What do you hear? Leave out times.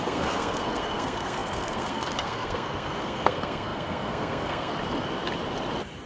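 Shallow mountain stream rushing over rocks in a steady wash.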